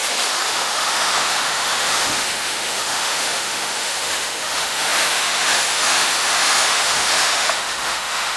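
Skis sliding over packed snow, a steady hiss, with wind buffeting the microphone in brief low gusts near the start.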